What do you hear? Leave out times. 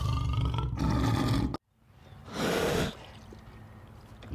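A string of animal calls.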